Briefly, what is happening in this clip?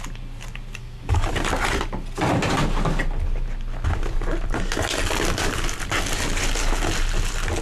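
Clear plastic wrap crinkling and tearing as it is handled and pulled off a box of trading card packs.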